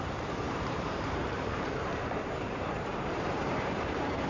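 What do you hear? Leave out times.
Steady rumbling noise of an airport moving walkway being ridden.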